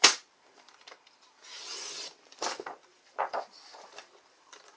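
Stampin' Up! paper trimmer cutting cardstock: a sharp click near the start, then the blade sliding through the paper for under a second, followed by a few lighter clicks and rubs as the paper is moved on the trimmer bed.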